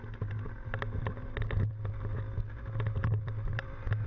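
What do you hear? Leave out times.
Yamaha DT175 dirt bike's single-cylinder two-stroke engine running under way, with wind rumbling on the microphone and frequent short knocks.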